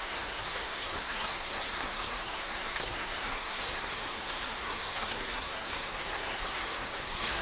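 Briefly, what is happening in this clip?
Steady rain falling onto a water-covered road, an even hiss with many small individual drop splashes.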